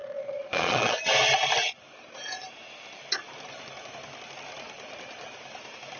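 Electric hand mixer beating heavy cream into a peanut butter and sugar ice cream base in a glass bowl: loud for about a second starting about half a second in, then running steadily, with a single sharp click about three and a half seconds in.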